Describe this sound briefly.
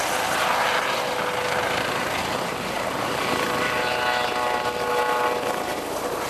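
Eurocopter EC135 helicopter hovering low and manoeuvring close by, rotor and turbines running steadily with its rotor downwash rushing past.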